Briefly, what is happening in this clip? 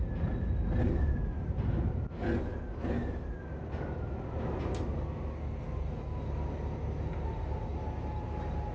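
A boat's engine being throttled up and back again and again, its whine jumping up in pitch and sinking back about a dozen times, each rise starting with a knock.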